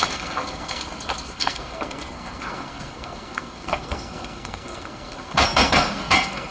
Poznan, Jezyce district - demolition site
an excavator with a pneumatic hammer crushing a concrete wall. trams rolling nearby.